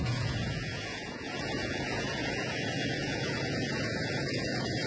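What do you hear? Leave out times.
Semi truck travelling on the highway: a steady low engine drone under even road and wind noise.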